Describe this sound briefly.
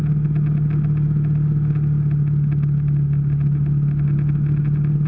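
Small Kawasaki Ninja's parallel-twin engine running steadily at cruising speed.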